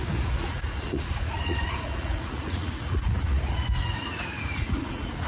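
Scattered short animal calls, brief chirps gliding up and down in pitch, with a few soft thumps.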